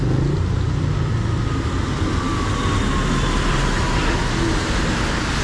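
Road traffic on a rain-wet street: engines rumbling and tyres hissing on wet pavement, with a faint whine falling slowly in pitch as a vehicle passes and the tyre hiss swelling near the end.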